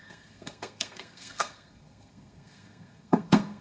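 Plastic ink pad cases handled and set down on a craft table: a few light clicks and rustles, then two sharp knocks near the end as a pad is put down.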